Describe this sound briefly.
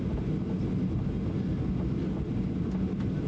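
Cabin noise of a Boeing 737-800 taxiing: its engines run at idle with a steady low hum and rumble, and a constant tone sits under it. The sound stays even throughout.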